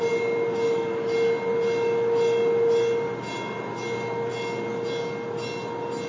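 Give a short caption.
Bascule drawbridge machinery running as the leaf and its concrete counterweight swing: a steady, high metallic squeal with a faint regular ticking.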